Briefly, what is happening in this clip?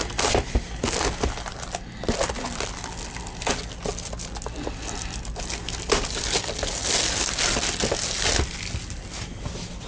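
Plastic shrink wrap crinkling and tearing as it is pulled off a cardboard trading-card box, mixed with short clicks and knocks as the box is opened and handled.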